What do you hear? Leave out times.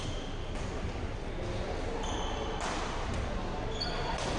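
Badminton racket strikes on a shuttlecock, several sharp smacks, mixed with short high squeaks of court shoes on a hardwood gym floor. Voices and play from other courts echo through the large hall.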